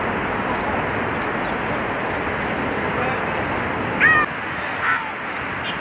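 Steady outdoor hiss with two short, loud cries, the first and loudest a little after four seconds in, the second about a second later.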